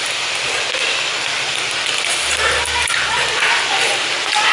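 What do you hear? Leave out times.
Scattered sharp clicks and crackles at a small wood cooking fire under a grill of bamboo sticks, over a faint steady hiss.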